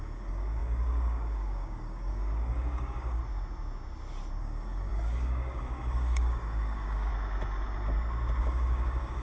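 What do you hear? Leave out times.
Steady low rumble of a car's engine and road noise heard from inside the cabin as the car drives slowly, picked up by a windshield dashcam's microphone.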